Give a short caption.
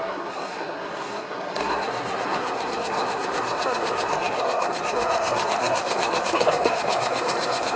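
Horizontal boring mill boring out a steam locomotive stoker engine's cylinder.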